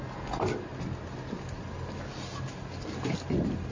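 A single sharp click with a brief metallic ring about half a second in: the latch of the electric van's cab door being pulled open. A faint steady low hum runs underneath, with a couple of small knocks near the end.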